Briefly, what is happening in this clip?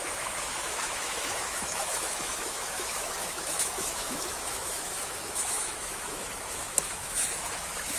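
Shallow stream running and rippling over a stony bed: a steady, even water noise, with a few short, sharper sounds scattered over it.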